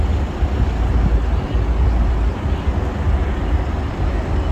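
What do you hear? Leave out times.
Steady hum of distant road traffic.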